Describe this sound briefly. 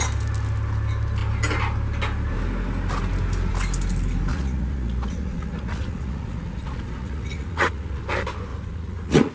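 Low rumble of wind buffeting the camera microphone, swelling and easing. Scattered light clicks and scuffs of footsteps and handling run under it.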